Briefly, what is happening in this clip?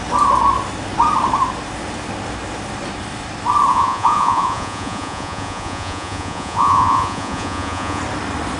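Zebra dove (merbuk) cooing.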